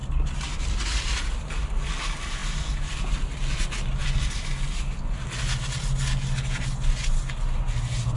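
A vehicle engine running close by: a steady low hum whose pitch shifts a little, with a rough hiss above it. A brief louder sound comes near the end.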